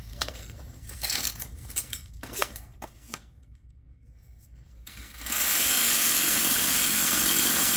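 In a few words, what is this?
power saw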